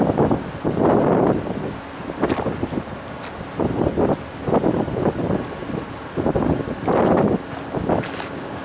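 Wind buffeting the microphone in irregular gusts, the strongest about a second in and again about seven seconds in. Beneath it runs a faint steady hum from the passing ro-ro ferry's engines.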